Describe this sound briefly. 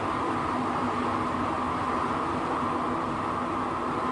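Montreal Metro Azur (MPM-10) rubber-tyred train heard from inside the car. The traction motor whine rises in pitch as it accelerates away from a station and settles into a steady running rumble.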